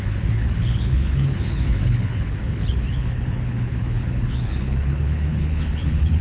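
Low, steady rumble of road traffic, a vehicle engine running close by. A few faint, short high bird chirps come through now and then.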